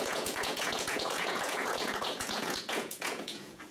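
Small audience applauding with a dense patter of hand claps that thins out and dies away near the end.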